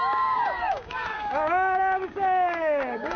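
Several spectators yelling and cheering at once, high voices in long drawn-out calls that overlap, with a few sharp claps among them.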